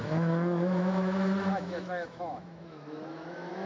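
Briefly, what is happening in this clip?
A Fiat Ritmo race car's four-cylinder engine revving hard through tight bends, its note rising and falling with throttle and gear changes.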